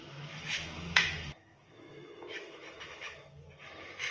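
Knife blade clicking and scraping against a ceramic plate while bread crusts are cut off. There are a few sharp clicks, the loudest a little over a second in, then fainter clicks after a brief dropout.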